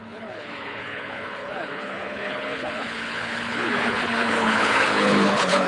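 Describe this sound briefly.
Engines of rally-prepared hatchbacks, a Renault Clio among them, revving up and down in quick rises and falls as each car threads a cone slalom.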